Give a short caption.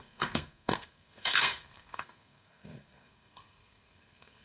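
Small metal tin being handled and its lid opened: a string of separate clicks and taps.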